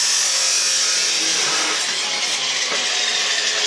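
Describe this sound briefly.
Abrasive chop saw grinding through 2 1/4-inch steel exhaust pipe, a loud, steady screeching whine.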